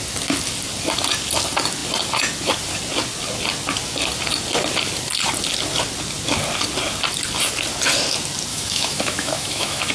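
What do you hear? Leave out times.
A person chewing and crunching food close to the microphone: irregular quiet crunches and wet mouth clicks.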